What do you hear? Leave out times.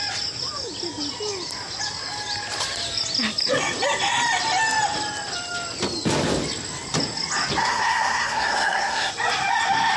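Several roosters crowing again and again, their crows often overlapping, with some clucking of chickens.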